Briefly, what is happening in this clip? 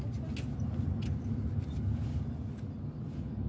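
Car-cabin road and engine noise while driving at steady speed: a low, even hum.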